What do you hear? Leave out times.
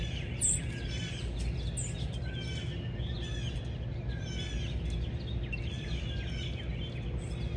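Small songbirds chirping busily, many short calls overlapping, over a steady low hum. A few short, sharp high chirps stand out.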